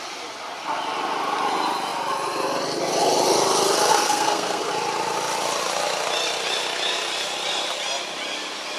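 A motor vehicle's engine passing, growing louder from about half a second in, loudest around three and a half seconds in, then easing off a little.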